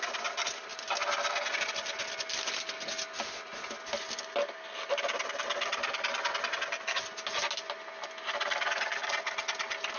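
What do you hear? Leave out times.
Scissors cutting through brown pattern paper: irregular snips of the blades with the paper rustling and crinkling as it is handled.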